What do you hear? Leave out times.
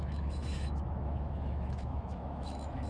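Penn spinning reel being cranked to fight in a hooked red drum: a run of mechanical whirring and clicking from the reel's gearing, over a steady low rumble.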